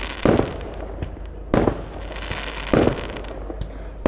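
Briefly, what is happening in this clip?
Aerial fireworks shells bursting.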